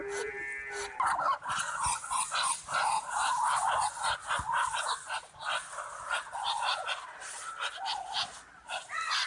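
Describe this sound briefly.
Muscovy ducks gathered close together, giving many short, rapid breathy calls that overlap one another.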